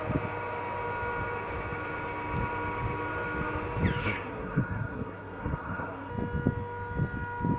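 95-degree electric rotating retract on a P-40 RC model's main gear running, its small geared motor whirring for about four and a half seconds as the leg swings up and turns the wheel into the wing. It stops suddenly, with a short rise in pitch just before. A few low knocks follow.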